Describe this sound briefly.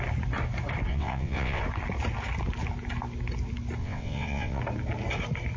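Steady low roar of a propane burner firing a metal-melting furnace, with scattered clinks and knocks of steel lifting tongs against the furnace rim and crucible.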